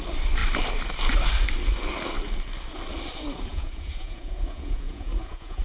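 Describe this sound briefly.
Wind buffeting a GoPro microphone as a snowboard rides down a groomed run, with the board's edge hissing and scraping over the snow.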